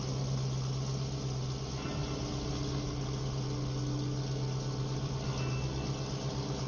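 Engine of a vintage pickup truck running steadily at low revs as the truck creeps out, with a steady low note that grows a little louder just after the start.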